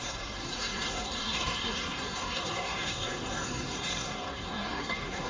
Bout du quai rive neuve, Marseille, France - laisser trainer partie1
pour cinq tuyaux de cuivre trouvés dans les rues
pour cinq marcheurs / traineurs jusqu’au tournis
cinq cercles tracés à la craie, sur ce damier en friche
pour un enregistreur numérique au centre des cercles
pour la semaine FESTIVAL à Marseille
avec par ordre de tuyau; r.g, v.h, v.c, a-l.s, e.v
May 2013